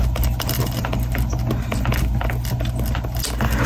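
Pen writing on a lined index card: a run of faint scratches and small ticks, with one sharper click about three and a half seconds in.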